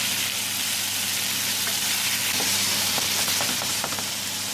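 Chicken pieces sizzling in oil in a frying pan, with a wooden spatula stirring and clicking against the pan from about one and a half seconds in, over a steady low hum.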